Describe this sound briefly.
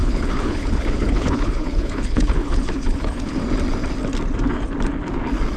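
Mountain bike rolling fast down a dirt singletrack: a steady rumble of knobby tyres on dry dirt, with frequent small clicks and rattles from the bike over the bumps.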